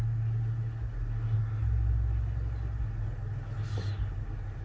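A low, steady rumble that swells briefly about two seconds in, with one short click about four seconds in.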